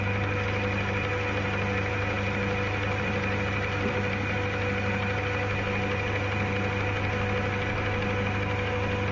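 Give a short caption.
Metal lathe running at a steady speed while a boring bar takes a light cut inside a tube held in the three-jaw chuck: a steady motor and gearing whine made of several held tones.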